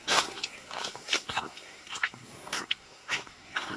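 Footsteps crunching and rustling through dry leaves and undergrowth: an irregular run of short crunches, several a second.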